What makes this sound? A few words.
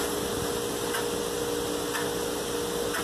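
clock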